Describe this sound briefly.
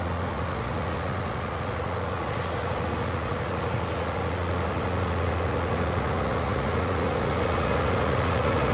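Class 43 HST diesel power car passing close by.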